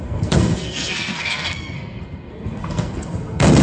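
Aerial firework shells going off: a sharp bang about half a second in, a hiss after it, and a louder, longer blast near the end.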